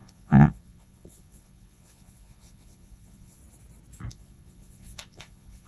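A coloured pencil scratches softly on paper as it colours in small, even strokes. A few soft clicks come about four and five seconds in.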